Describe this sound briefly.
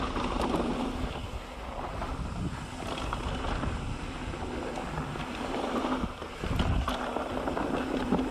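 Mountain bike riding down a dirt singletrack: tyres rolling over dirt and rocks and the bike rattling over bumps, with wind buffeting the microphone throughout.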